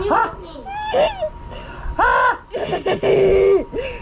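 Children's voices calling out and squealing with no clear words: several short high-pitched cries, the loudest a held call about two seconds in and another lasting nearly a second shortly after.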